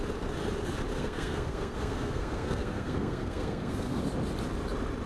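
KTM 390 Adventure motorcycle under way on a mountain road: a steady, loud low rumble of wind buffeting the microphone over the engine running.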